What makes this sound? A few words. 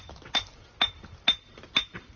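hammer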